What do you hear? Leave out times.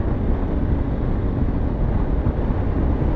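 Single-cylinder BMW G 310 GS motorcycle engine running steadily while riding a gravel track, mixed with wind and road noise.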